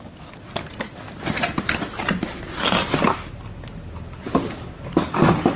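Cardboard puzzle box being opened and handled: scattered rustles, scrapes and crinkles of the card, with a few sharper clicks and knocks.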